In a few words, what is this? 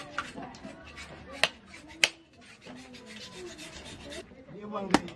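machete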